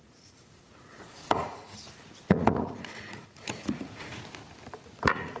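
Snips and a screwdriver prying and scraping at the crimped metal housing of a Schwintek RV slide-room motor, with sharp metal clicks and knocks on a plywood board. The clicks come in about three main hits, the loudest a little under halfway through.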